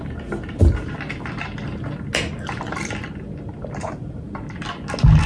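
Drinking through a straw from a plastic tumbler: faint sips with a few soft clicks. A low thump comes near the end as the cup is handled.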